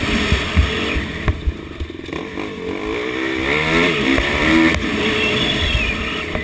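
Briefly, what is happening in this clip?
Dirt bike engine at full throttle, its pitch rising and falling again and again as the rider rides the throttle and shifts through the gears, with frequent short thumps as the bike hits the track's bumps.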